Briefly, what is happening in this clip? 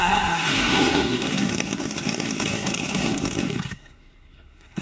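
Komatsu 26 cc two-stroke brush cutter engine idling.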